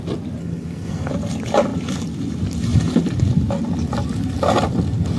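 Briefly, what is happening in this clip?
Footsteps crunching on dry, stony ground, with the rustle of a carried sack, over a low steady rumble.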